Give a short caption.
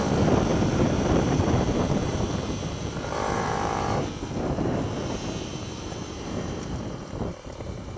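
Mini-bike engine running hard on track, its pitch rising and falling with the throttle.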